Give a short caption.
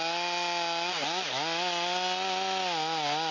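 Stihl chainsaw running at full throttle while cutting through a thick log. Its pitch repeatedly sags under load and picks back up.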